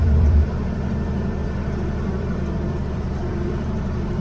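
Steady low rumble of a bus engine and road noise heard from inside the moving bus, dropping a little in level about half a second in.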